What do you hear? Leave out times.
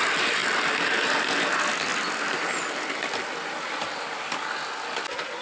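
EFE Rail Class 143 Pacer model train running on the layout track, its motor whirring and its wheels clicking over the rail joints.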